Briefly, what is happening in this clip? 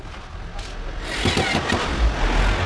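Cordless drill-driver running in two bursts, driving screws for the plastic drawer hinge brackets into the MDF cabinet.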